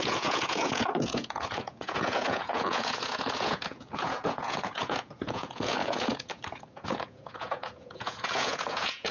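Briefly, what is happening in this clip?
Inflated latex 260 modelling balloons squeaking and rubbing against each other as they are twisted and a tail is wrapped round to lock the shape.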